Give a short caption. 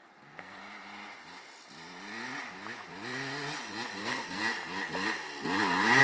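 Dirt bike engine revving up and down.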